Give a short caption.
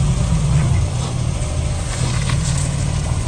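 A car engine idling steadily.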